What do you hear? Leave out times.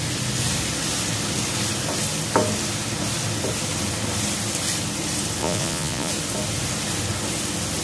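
Finely chopped onions sizzling in hot oil in a nonstick frying pan while being sautéed until soft, stirred with a wooden spatula that knocks against the pan now and then.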